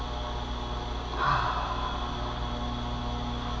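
Steady electrical mains hum, with one short sniff about one and a half seconds in as a wax melt is held to the nose and smelled.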